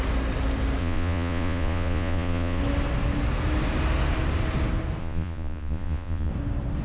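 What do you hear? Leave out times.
City road traffic heard from a camera on the outside of a moving car: a steady rush of tyre and traffic noise over a heavy low rumble of wind on the microphone, with the hum of passing engines, one rising slowly.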